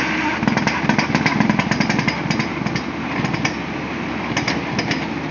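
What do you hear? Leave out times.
Hydraulic road-guardrail pile driver hammering a barrier post into the verge.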